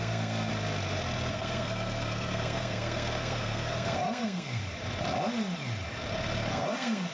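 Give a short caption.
2006 Suzuki GSX-R750's fuel-injected inline-four engine idling.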